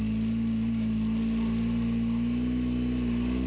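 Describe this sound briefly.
Polaris RZR 800 side-by-side's twin-cylinder engine running steadily under throttle, heard from inside the cab.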